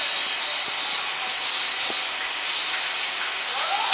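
Battery-powered Rail King toy train running on its plastic track: its small motor and wheels make a steady whirring hiss, with a few faint clicks.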